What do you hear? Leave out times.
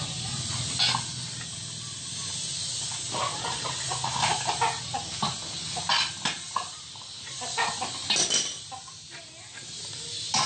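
Compressed air hissing from an air hose into a walk-behind tractor's front tyre as it is inflated on its rim.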